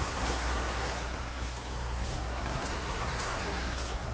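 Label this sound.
sea waves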